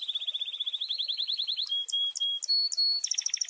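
Canary singing: a chain of fast trills of high repeated notes, each trill running a second or so before switching to a new one, with a few short separate notes about one and a half seconds in.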